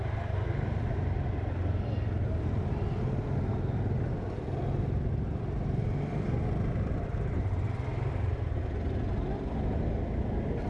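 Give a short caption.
A motor scooter riding through city traffic: its small engine running steadily under a heavy rumble of wind on the microphone, with the noise of surrounding cars and auto-rickshaws.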